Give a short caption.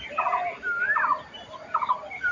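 Birds calling.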